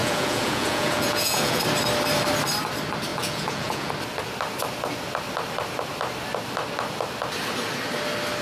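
A Chinese cleaver knocking on a cutting board in a quick, even run of straight up-and-down chopping strokes, about four a second, as it cuts through soft food. It starts about a second in and stops near the end, over a steady background hum.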